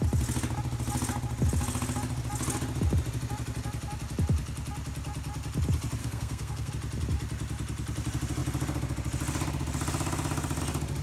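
Kawasaki EN500 motorcycle's parallel-twin engine running, with a sharp pop roughly every second and a half through the first half.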